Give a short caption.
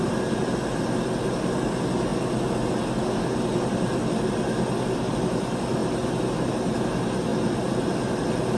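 Steady engine and tyre noise heard from inside a vehicle's cab while driving at highway speed, an even rumble with hiss that holds level throughout.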